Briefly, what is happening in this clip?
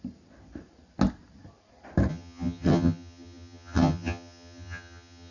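Pliers clicking and gripping on the small geared motor's metal casing as its tabs are bent inward to hold the top cover.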